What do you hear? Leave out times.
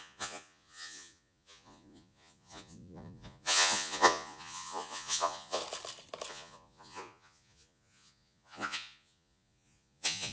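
Glitter and sequins shaken from small plastic containers into a glass baking dish of glue, with rattles and clicks of plastic pots being picked up and set down. The sounds come in separate short bursts.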